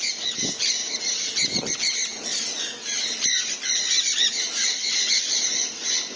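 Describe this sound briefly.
A flock of sun conures screeching and squawking without a break, many birds calling over one another, with a few brief wing flaps in between.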